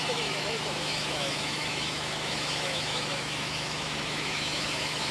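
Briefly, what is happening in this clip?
Steam locomotive standing with steam up, hissing steadily over a low steady hum.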